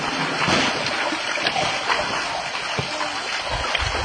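Water gushing and splashing out of a large bag-bucket, drawn up from a well by rope and pulley, as it is tipped out onto a stone trough.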